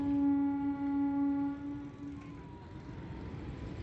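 Train horn sounding one long blast of about two and a half seconds, starting suddenly and then fading out. Under it and after it is the steady low rumble of a goods train passing on the tracks.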